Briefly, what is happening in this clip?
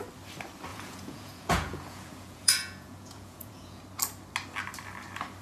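Light clicks and knocks of small hard objects being handled.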